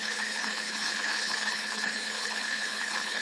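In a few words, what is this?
CNC router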